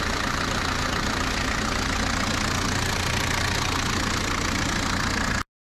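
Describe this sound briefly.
VM four-cylinder turbodiesel engine of a classic Range Rover running steadily, just brought back to life on a borrowed battery after sitting in a scrapyard.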